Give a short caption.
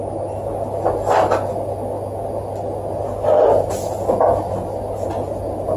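Steady low room hum, broken by scattered short taps and knocks.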